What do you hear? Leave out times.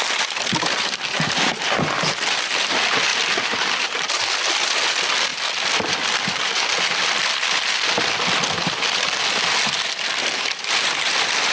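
Crumpled paper packing rustling and crinkling continuously as it is handled and pulled out of a fibre shipping drum, a dense crackle of many small clicks.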